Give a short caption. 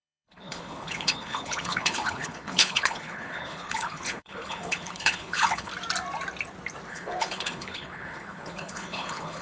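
Water splashing and dripping in a steel bowl as hands rinse raw fish pieces.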